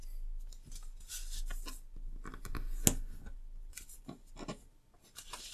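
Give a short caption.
A sheet of grid paper being folded and creased by hand on a cutting mat: irregular rustles and crisp swipes as fingers press and run along the folds.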